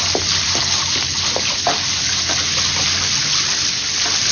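Water running steadily, an even hiss.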